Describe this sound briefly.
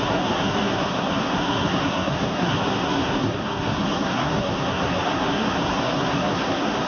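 Waterfall cascading over boulders.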